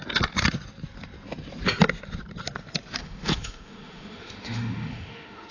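Clicks, knocks and rattles of a camera being handled and set up on a wooden dining table, then a spoon and fork clinking against a ceramic plate near the end.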